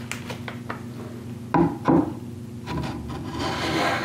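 Paint scraper scraping stripper-softened paint along a wooden chair arm, starting quietly about three seconds in and building. It is preceded by a few light ticks and two sharp knocks.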